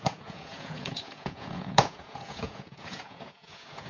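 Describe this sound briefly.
Cardboard box being cut and opened by hand with a tool: scraping, crackling cardboard and tape sounds in bursts.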